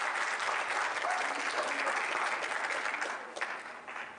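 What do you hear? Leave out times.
Audience applauding.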